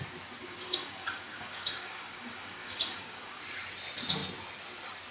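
Computer mouse button clicks, faint, five of them roughly a second apart, most heard as a quick pair of ticks.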